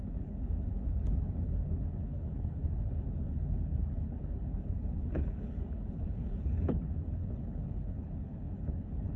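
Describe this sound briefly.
Steady low rumble of a car driving slowly on a snow-covered street, heard from inside the cabin: engine and tyre noise.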